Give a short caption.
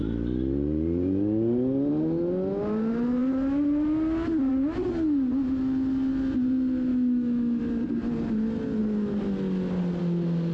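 Kawasaki Z900's inline-four engine through an aftermarket exhaust, its revs rising and falling in long sweeps as the throttle is worked.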